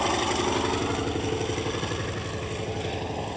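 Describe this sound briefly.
Antonov An-2 biplane's nine-cylinder radial engine and propeller droning steadily in flight.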